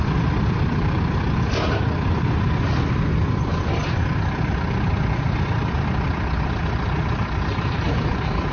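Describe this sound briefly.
A vehicle engine running steadily and loudly, with most of its sound low and deep.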